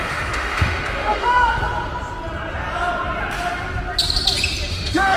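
Basketball bouncing on a hardwood court, with voices in a large sports hall. Near the end, high squeaks begin as players move on the court.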